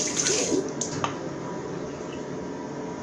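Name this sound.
water tap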